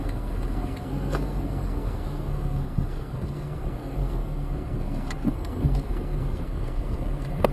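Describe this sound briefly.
Steady low drone of a car's engine and road noise heard from inside the cabin through a dashcam, with faint scattered clicks.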